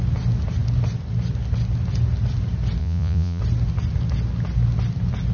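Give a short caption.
Hand-pumped plastic spray bottle misting water onto hair.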